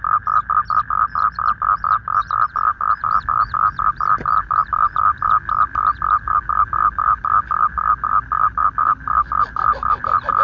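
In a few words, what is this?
frog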